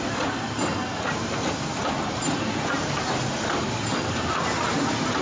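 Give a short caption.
Narrow-gauge steam train running along the track.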